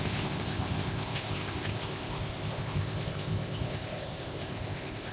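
Steady rushing noise like running water, with a low rumble underneath and no distinct events.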